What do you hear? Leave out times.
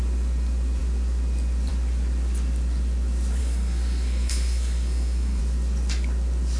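A steady low electrical hum.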